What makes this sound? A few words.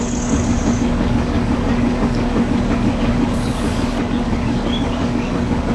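motor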